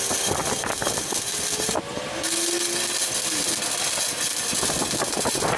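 Electric arc welder welding 2x2 square steel tube, a steady crackling hiss with a short break about two seconds in.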